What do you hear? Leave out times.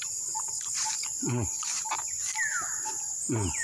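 Steady high-pitched drone of insects, likely crickets, in the grass, with a few short falling "mm" hums from a man eating durian and scattered faint clicks.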